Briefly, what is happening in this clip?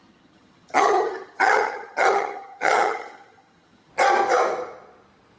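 Rhodesian Ridgeback barking.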